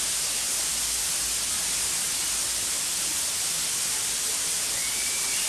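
Steady, even background hiss with no distinct events; a faint short high whistle-like tone about four and a half seconds in.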